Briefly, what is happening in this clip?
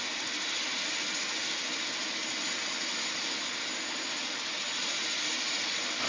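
Airbus AS350B1 AStar helicopter running on the ground after start-up: the turboshaft engine whines steadily with a high whistle while the main rotor turns.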